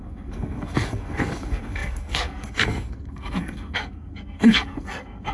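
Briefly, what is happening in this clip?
A dog panting and snuffling in short, irregular breaths while it wriggles on its back on bedding, with the covers rustling.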